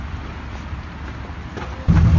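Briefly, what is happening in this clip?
A motor vehicle engine running steadily.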